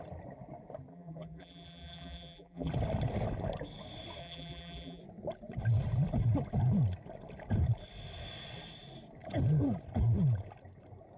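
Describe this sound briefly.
Scuba diver breathing through a regulator underwater: a short hissing inhale alternates with a louder low gurgle of exhaled bubbles, repeating over several breaths.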